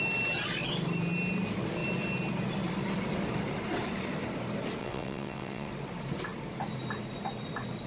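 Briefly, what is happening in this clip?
Scania K320 IA articulated bus under way, heard from the driver's seat: steady diesel engine drone with road noise.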